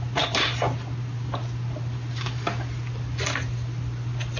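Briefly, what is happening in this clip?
Steel nuts and washers clinking as they are picked out of a metal tray and set on the threaded rods of a particleboard clamping fixture.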